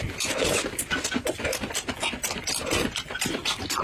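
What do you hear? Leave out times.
Close-miked eating sounds from two people chewing rolled pancake wraps: many short wet lip smacks and mouth clicks, with an occasional slurp from a spoon of soup.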